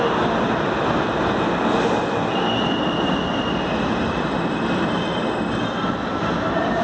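New York City subway F train of R160-series cars pulling into an underground station and slowing, with a steady loud rumble of steel wheels on rail. Short high squeals come and go as it brakes, a lower squeal near the end as it nears a stop.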